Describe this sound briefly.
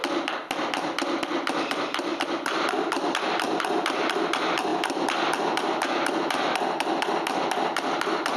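Drumsticks beating on upturned metal-framed chairs in an improvised percussion ensemble.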